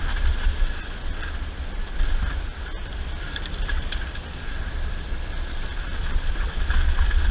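Wind buffeting the microphone of a helmet-mounted camera on a downhill mountain bike, a rumble that swells and dips, mixed with the tyres running over a dirt trail, and a steady high buzz underneath.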